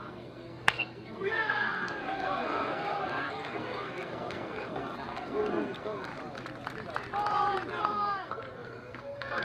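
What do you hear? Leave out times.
Crowd and players shouting and cheering at a baseball game.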